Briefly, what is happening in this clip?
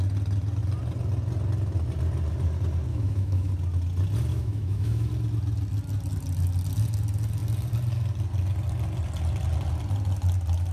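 Car engine running steadily.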